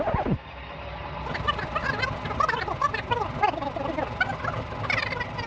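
Fast-forwarded audio: the recording sped up into rapid, high-pitched chirping chatter with scattered clicks, getting denser and higher from about one and a half seconds in.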